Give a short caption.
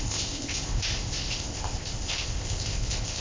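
Steady rain falling on a concrete patio, with many small drop clicks and splashes.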